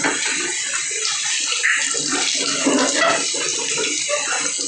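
Hot oil sizzling and crackling steadily as chicken nuggets and crinkle-cut potato fries deep-fry in a pan, with one louder crackle about three seconds in.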